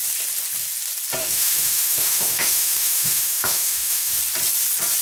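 Diced potatoes sizzling in hot oil with mustard seeds in a nonstick frying pan. A spoon stirring them taps and scrapes against the pan about once a second.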